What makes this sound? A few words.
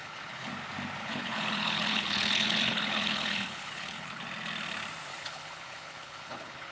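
dump truck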